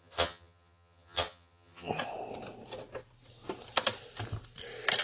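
Sharp plastic clicks about a second apart, then a hand fumbling at a laptop's front edge with a few more clicks as it works at the SD card slot, the card being pushed to release it.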